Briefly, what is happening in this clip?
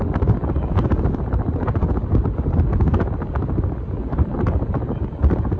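Loud wind buffeting on the microphone: a steady low rumble with scattered crackles, the airflow from a running Hunter 2nd Century ceiling fan hitting the mic.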